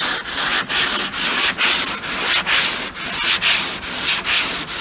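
Long DuraBlock sanding block with 3M sandpaper rasping back and forth over cured Evercoat polyester sprayable filler on a car body panel, in even strokes about twice a second.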